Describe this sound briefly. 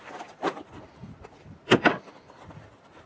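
Nylon fabric and webbing of a MOLLE rucksack being handled, rustling and rubbing irregularly, with a few sharp clicks.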